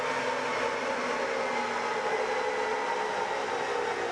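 L5P Duramax 6.6-litre V8 turbodiesel pickup running on a chassis dyno. Engine, drivetrain and dyno rollers give a steady whine that slowly drops in pitch as the pull winds down.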